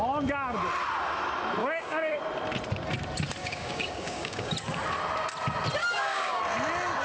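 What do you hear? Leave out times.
Sports-hall ambience: indistinct voices echoing in a large hall, with thuds of fencers' feet on the piste.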